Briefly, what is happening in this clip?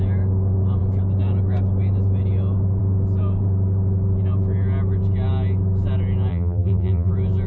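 Supercharged 6.2-litre LT4 V8 of a C7 Corvette Z06, built to about 1000 hp, heard from inside the cabin at light-throttle cruise as a steady low drone.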